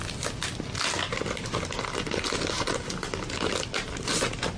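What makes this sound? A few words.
plastic sleeve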